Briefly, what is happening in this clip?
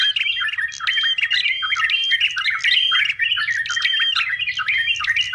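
Yellow-vented bulbuls chattering noisily.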